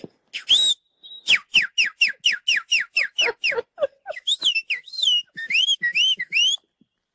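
A person whistling bird-style, like a nightingale: after a short hiss-like burst, a fast run of about a dozen short falling high notes, roughly five a second, then a handful of rising-and-falling warbled notes.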